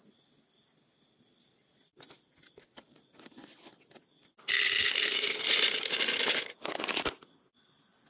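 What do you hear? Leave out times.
Dry grains poured from a plastic packet into a hollow bamboo tube.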